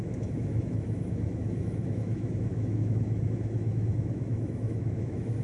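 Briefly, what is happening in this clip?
Iveco Stralis 570 XP truck driving, its 12.9-litre Cursor 13 inline-six diesel running steadily under a constant low hum with road and tyre noise.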